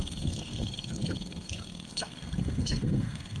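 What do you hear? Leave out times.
Sharp-tailed grouse calling: a run of short, sharp high-pitched notes.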